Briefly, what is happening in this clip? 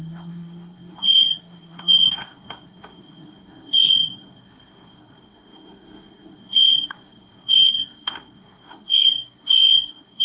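Kutilang emas (black-crested bulbul) singing.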